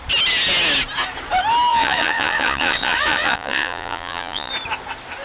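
A flock of gulls calling as they crowd in to be hand-fed. A brief burst of noise comes just under half a second in, then from about one and a half to three and a half seconds in comes a dense stretch of many overlapping calls, thinning to scattered calls near the end.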